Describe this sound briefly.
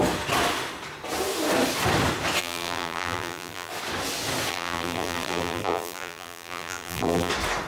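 Plastic tarp rustling and crinkling as it is handled and pulled over a wooden frame.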